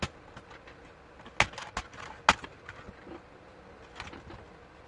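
A few sharp plastic clicks and snaps, the loudest about two and a half seconds in, as the laptop's palmrest is pried loose from its clips.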